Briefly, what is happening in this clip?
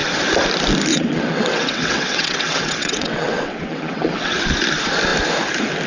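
Wind on the microphone and sea washing against the rocks. Under it, a spinning reel is wound in stretches as a hooked fish is played on a bent rod.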